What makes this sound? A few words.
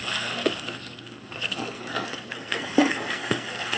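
splashing water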